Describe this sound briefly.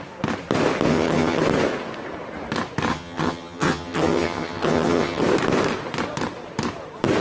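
Zena Nr. 1 consumer firework cake firing a long string of shots, each a sharp pop or bang as small coloured bursts break overhead.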